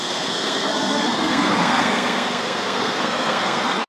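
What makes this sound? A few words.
ambient noise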